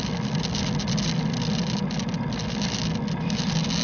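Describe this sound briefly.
Road and traffic noise picked up by a camera on a bicycle riding in the rain.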